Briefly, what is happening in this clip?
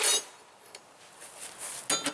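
Cordless impact wrench hammering the mower-deck blade nuts loose: a few short trigger bursts.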